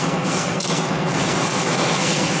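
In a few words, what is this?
screwdriver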